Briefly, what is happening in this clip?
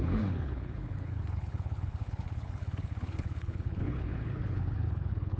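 KTM 390 Duke's single-cylinder engine running as the motorcycle rides slowly.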